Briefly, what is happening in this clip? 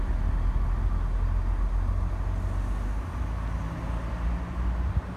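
Diesel regional train running, heard from aboard: a steady low rumble with running noise.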